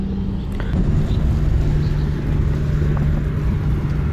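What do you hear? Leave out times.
A low, steady rumble.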